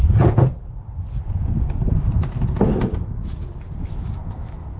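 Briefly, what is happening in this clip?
Metal hub parts handled on a workbench: a few sharp knocks and clinks.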